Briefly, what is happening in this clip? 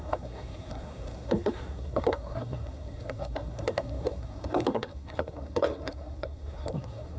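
Irregular small metallic clicks and knocks of a 10 mm wrench turning and tightening the headlight-beam adjustment bolt on a Yamaha Mio Sporty scooter.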